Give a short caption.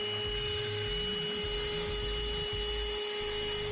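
Handheld car vacuum cleaner running with a steady high motor whine and an uneven low rumble as the nozzle is worked over a ribbed rubber floor mat.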